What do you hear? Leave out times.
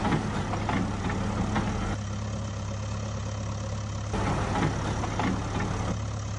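Vehicle engine idling steadily.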